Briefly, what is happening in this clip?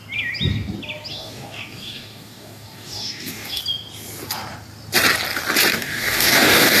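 Small birds singing faintly, a scatter of short, high chirps.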